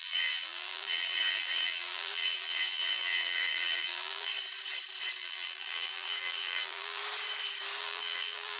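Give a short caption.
Electric angle grinder with a flap disc grinding steel.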